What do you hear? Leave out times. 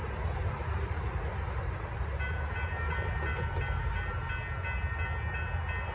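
Steady low rumble of traffic and outdoor noise.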